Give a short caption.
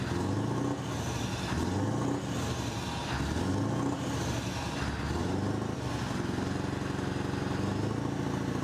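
Scania V8 diesel truck engine being revved again and again.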